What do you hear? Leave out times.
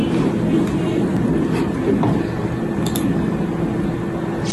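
Sharp clicks of snooker balls striking one another, a few scattered through, over a low steady hum.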